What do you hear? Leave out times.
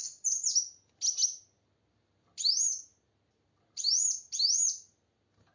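Female kolibri wulung, a sunbird, calling.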